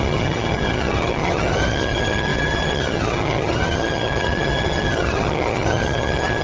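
Steady machinery din in the Queen Mary 2's engine room, around its large diesel generator engines, with a tone that rises, holds and falls again about every two seconds.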